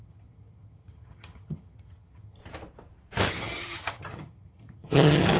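A few light metal clicks, then a cordless power drill or driver run in two bursts, a short one about two and a half seconds in and a longer one near the end, on an alternator fastener that just spins rather than coming loose.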